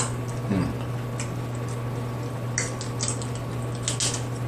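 Close-up wet eating sounds: mouth clicks and smacks while chewing Dungeness crab dipped in sauce, a sharp click every second or so. Near the end the crab shell is handled and cracked with a short cluster of clicks. A steady low hum runs underneath.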